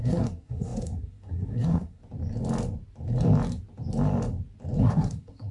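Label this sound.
electric motor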